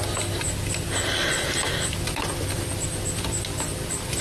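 A few faint clicks and taps of a small hand tool and fingers working a plastic wiring connector, the clearest a little under two and a half seconds in, over a low steady hum.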